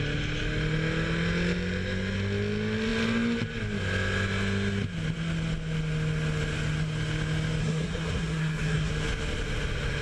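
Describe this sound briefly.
Onboard sound of a vehicle's engine pulling along a road over steady wind and road rush.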